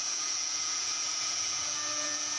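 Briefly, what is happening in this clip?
CNC router spindle whining steadily while a small carving bit cuts a relief pattern into a wooden panel.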